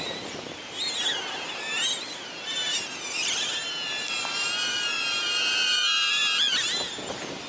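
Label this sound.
quadcopter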